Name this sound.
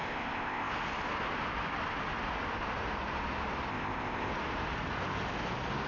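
traffic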